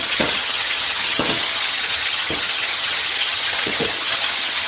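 Chicken and onion frying in a pan, a steady sizzle with a few short knocks scattered through it.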